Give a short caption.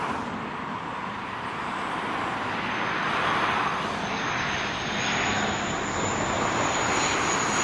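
Bombardier Dash 8 Q400 turboprop on landing approach passing low overhead.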